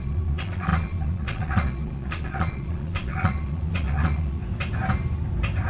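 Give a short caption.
Metra commuter train cab car rolling along the track.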